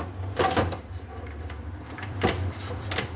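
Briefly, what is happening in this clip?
Kitchen tap running into the sink as vegetables are rinsed, with many clicks and knocks of plastic produce baskets and lids being handled.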